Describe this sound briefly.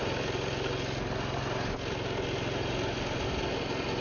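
Coleman CT200U minibike's small single-cylinder four-stroke engine running steadily at a constant, raised speed, its throttle stuck open so the engine will not drop back to idle.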